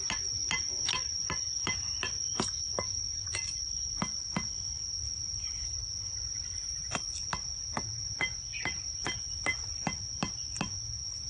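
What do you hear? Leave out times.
A large knife chopping bamboo sticks.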